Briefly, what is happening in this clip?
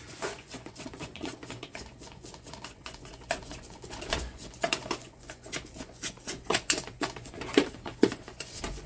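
Stiff paintbrush scrubbing caked dirt off an electric fan's motor housing: quick scratchy bristle strokes with scattered light knocks against the casing.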